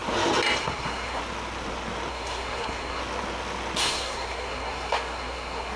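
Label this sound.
kitchen utensils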